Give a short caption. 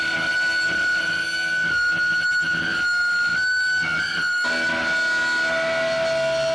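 Amplified electric guitar feedback.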